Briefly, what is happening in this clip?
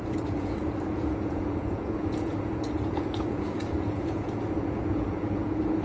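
Someone eating fried chicken by hand: faint wet chewing and small clicks of fingers and the paper box, over a steady machine hum.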